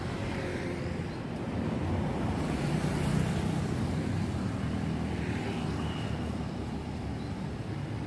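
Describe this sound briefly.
Road traffic: motor vehicle engines running past over a steady rumble.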